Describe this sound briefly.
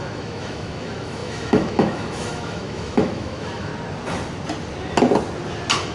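A few short, sharp knocks and clinks of a steel milk pitcher and a ceramic cup being handled and set down while latte art is poured, over steady background noise.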